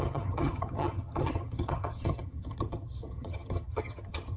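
Small screws being handled and gathered together, with irregular light clicks and rustling that thin out after about two and a half seconds.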